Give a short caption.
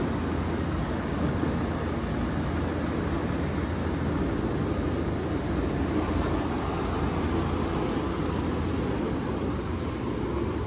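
Heavy diesel farm machinery engine running steadily under load.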